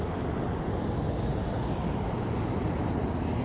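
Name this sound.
outdoor ambience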